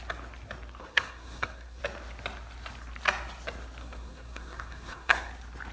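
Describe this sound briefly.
Dog gnawing and chewing a raw lamb leg bone: irregular wet crunches and sharp clicks of teeth on bone and meat.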